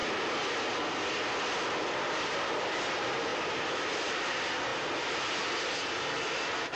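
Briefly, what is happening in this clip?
Harrier jump jet's Rolls-Royce Pegasus turbofan running in a hover, a steady, loud jet noise with a whine of several held tones.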